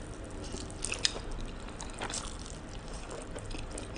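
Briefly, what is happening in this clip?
Close-miked eating of spicy carbonara instant noodles.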